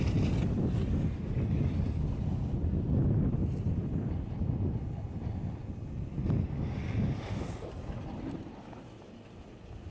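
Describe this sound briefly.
Ride on a chairlift, the Beaver Run SuperChair: wind rushing over the microphone, with a low hum from the moving haul rope and tower sheaves.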